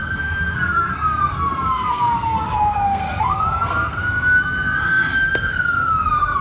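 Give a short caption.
Fire truck sirens wailing, two or more sounding out of step with each other.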